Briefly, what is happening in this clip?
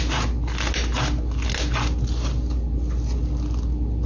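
Soft, puffy clay slime squeezed and kneaded between two hands, giving irregular small pops and crackles.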